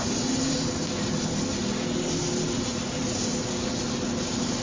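Paper towel rubbing abrasive finishing paste onto a walnut bowl turning at low speed on a wood lathe: a steady, even hiss of friction over the low hum of the lathe motor.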